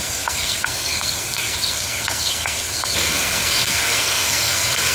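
Wooden spoon knocking sharply against a cast iron pan while breaking up minced meat, about seven knocks in the first three seconds. After that a steady hiss of the meat frying takes over, with faint bird chirps.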